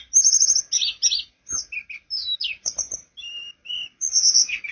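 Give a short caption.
A caged tledekan gunung, a blue-and-orange flycatcher, singing nonstop: a rapid, varied run of high sliding whistles, chirps and trills with only brief breaks.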